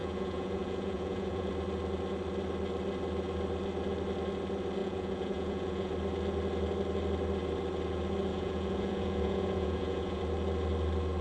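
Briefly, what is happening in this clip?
Quadcopter drone's motors and propellers hovering, a steady multi-toned hum that holds its pitch throughout.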